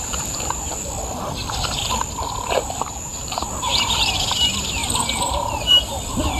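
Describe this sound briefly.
Wild birds chirping and calling over a steady low background hum of the bush.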